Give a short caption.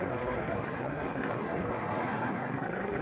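Yamaha WR250R's single-cylinder four-stroke engine running steadily as the bike is ridden slowly over snow, with a few light clicks.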